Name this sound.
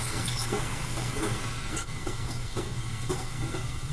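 pouring water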